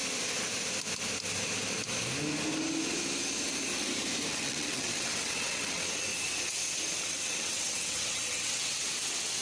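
Steady rushing noise of self-serve car wash bay equipment running, with a brief rising mechanical tone and a swell in loudness about two and a half seconds in.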